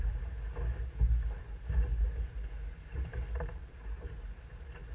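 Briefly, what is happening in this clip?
Wind rumbling and buffeting on the microphone over water rushing and slapping against the hull of a Musto Skiff, a single-handed sailing dinghy, as it sails upwind and throws spray. The rumble is uneven and gusty throughout.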